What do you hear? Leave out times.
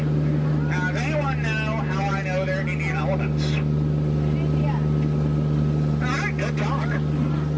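Steady low drone of a Jungle Cruise tour boat's engine running under way, with a man's voice talking over it in spells.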